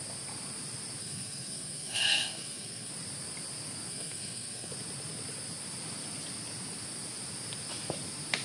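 Forest insects keep up a steady high-pitched drone. A brief louder sound comes about two seconds in. Near the end there are a series of sharp clicks and crackles from a plastic water bottle being handled.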